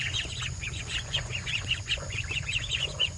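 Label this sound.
poultry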